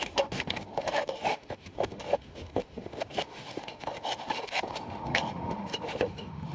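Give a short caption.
A hand scraper scraping caked, wet grass clippings off the underside of a Country Clipper mower deck in quick, irregular strokes.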